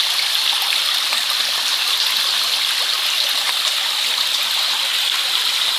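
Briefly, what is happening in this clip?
Water gushing up in jets through the holes of a manhole cover and splashing into standing water.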